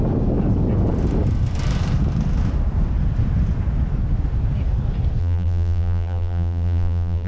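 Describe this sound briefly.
Wind buffeting the microphone of a camera riding a chairlift, a steady low rumble.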